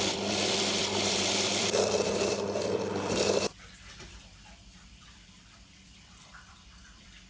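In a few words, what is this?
mixer grinder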